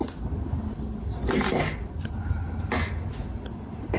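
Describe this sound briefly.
Scattered small clicks from fingers pressing the buttons of 433 MHz remote fobs and the learning button of a 12 V single-channel relay receiver board.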